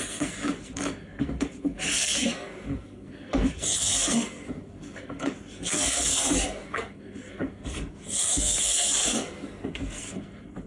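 A person's forceful hissing exhalations during martial-arts movements, about five in all, each half a second to a second long, with a few dull thuds of booted feet on the floor.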